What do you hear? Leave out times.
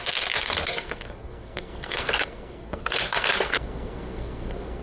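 Small dry crunchy pieces shaken out and rattling into a dish.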